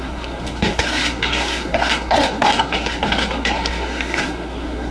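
A kitchen utensil clinking and knocking against a metal cooking pot on the stove: a run of clinks, the loudest two about two and a half seconds in.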